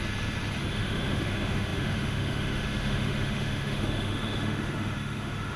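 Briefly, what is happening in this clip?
Helicopter turbine engine and rotor running steadily, heard from inside the cabin, as the helicopter sets down on snow.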